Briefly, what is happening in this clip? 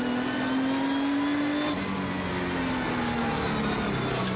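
Nissan R35 GT-R VR38DETT twin-turbo V6, tuned to about 800 hp, in a drifting Nissan 200SX S13, heard from inside the caged cabin: the revs sweep up and down again and again as the throttle is worked through the drifts.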